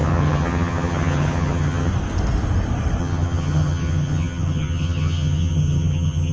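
Steady high-pitched chorus of insects, several constant shrill tones held without a break, over a low even rumble.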